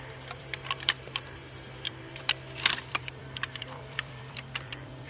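Scattered light clicks and clinks of cutlery and dishes being handled at a breakfast table, irregular and short, over a steady low hum.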